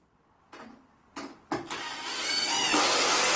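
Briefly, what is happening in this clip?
Power drill driving screws through timber floorboards.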